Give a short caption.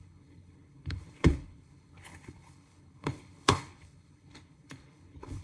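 An iPad mini in an ESR Rebound Hybrid case being handled: its folding cover is flapped open and shut and folded into a stand, and the tablet is set down on the desk.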